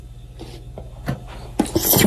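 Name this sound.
squeeze bottle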